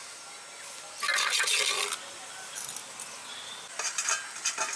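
A burst of rustling and light clinking about a second in, then softer rustles and clicks near the end, as a bunch of leafy greens is handled over a steel bowl.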